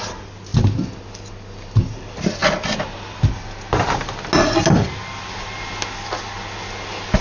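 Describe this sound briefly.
Almazan Kitchen Serbian chef's knife chopping a potato on a wooden chopping board.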